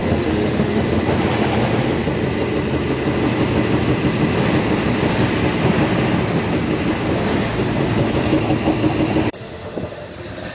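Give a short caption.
A vehicle in motion heard from on board.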